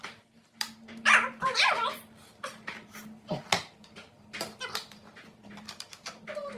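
Hard plastic arena rail pieces clicking and knocking as they are handled and pushed together. A loud, high cry lasting about a second comes about a second in.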